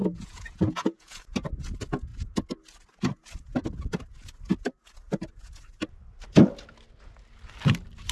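Firewood logs being tossed and dropped into a steel tractor loader bucket: an irregular run of wooden knocks and clanks against the metal, some ringing briefly, with the loudest hits about two-thirds of the way through.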